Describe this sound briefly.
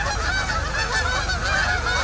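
A flock of geese honking, many birds calling over one another in a steady, continuous chorus.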